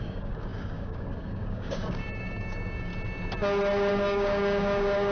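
Big rig's air horn sounding a long, steady blast that starts suddenly about three and a half seconds in, over the truck's engine and road rumble. It is a warning to clear the road, sounded because the truck's brakes have failed. A fainter high tone comes shortly before it.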